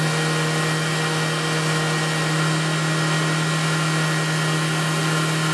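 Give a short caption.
Small CNC router spindle running steadily as its bit engraves a carbon fiber plate.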